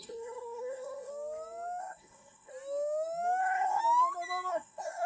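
Gibbon singing: a series of long whooping notes, each gliding up in pitch and climbing higher than the last, with a short break about two seconds in.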